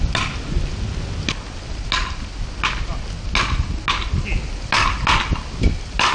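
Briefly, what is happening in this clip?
Beach paddle rackets hitting a small ball back and forth in a long rally.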